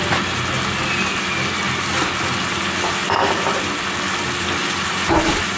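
Mushrooms in red wine and venison juices simmering in a skillet on the stove, with a steady sizzle. Two brief knocks come about three and a half and five and a half seconds in.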